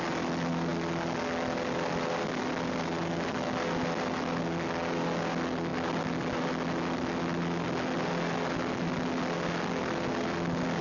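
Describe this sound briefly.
Airboat's engine and air propeller running at speed: a loud, steady drone with a rushing noise over it.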